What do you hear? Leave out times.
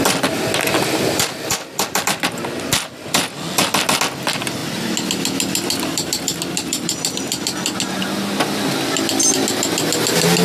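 A wooden mallet strikes the handle of a carving gouge, driving it into a wooden panel as a carving is roughed out.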